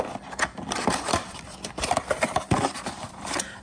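Cardboard trading-card box being handled and its end flap pulled open: a string of crackles and sharp ticks, the loudest a little over a second in.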